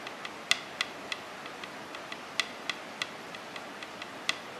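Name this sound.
ticking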